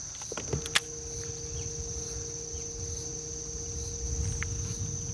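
Steady high-pitched insect drone, with a sharp click about a second in and a steady low hum that starts just before it.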